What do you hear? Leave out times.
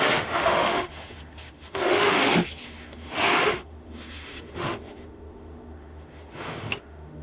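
Several short bursts of rubbing and scraping as the painted wooden cabinet of an old tube radio is handled, over a steady low hum.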